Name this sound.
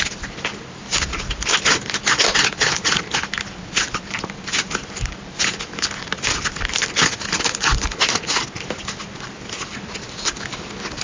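slime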